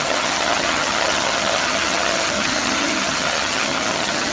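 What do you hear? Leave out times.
Lionel O gauge model trains running on three-rail track.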